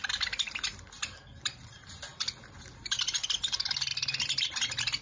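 Budgerigars pecking and cracking seed at a plastic feeder: a quick, irregular run of small dry clicks and taps, busiest in the second half.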